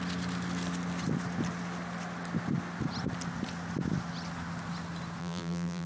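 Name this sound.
goat hooves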